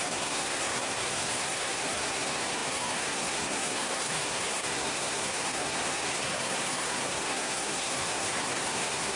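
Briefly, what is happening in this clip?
Waterfall on a rain-swollen mountain stream, water cascading over boulders with a steady, roaring rush.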